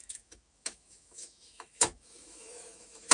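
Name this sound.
tape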